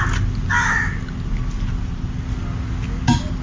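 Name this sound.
bird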